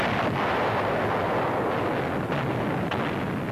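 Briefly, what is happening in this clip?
Battle sound on an old newsreel soundtrack: artillery fire and explosions going off one after another over a continuous loud rumble.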